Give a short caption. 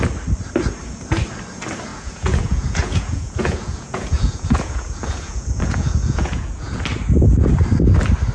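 Footsteps on stone paving and cobbles at a steady walking pace, each step a short, hard strike.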